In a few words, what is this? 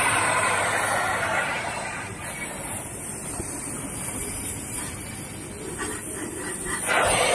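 welding torch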